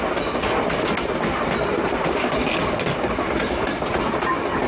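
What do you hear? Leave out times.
Excursion train rolling along jointed track, its wheels clattering steadily over the rail joints, heard from the rear of the train.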